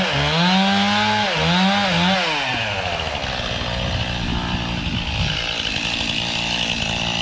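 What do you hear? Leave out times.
Two-stroke chainsaw revved in quick, repeated throttle blips, its pitch rising and falling over and over.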